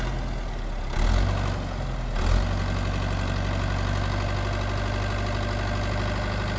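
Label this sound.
toy motor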